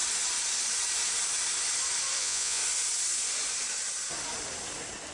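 Steam locomotive's twin safety valves blowing off: a loud, steady hiss of escaping steam, the sign that the boiler is at full working pressure. The hiss eases off and gets quieter over the last second or so.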